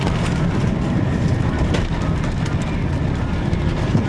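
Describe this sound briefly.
Cabin noise of a United Boeing 777-200 on final approach and landing: a steady, loud low rumble of engines and airflow.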